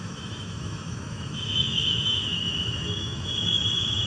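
A faint, steady high-pitched buzz, growing louder about a second in, over a low background hum.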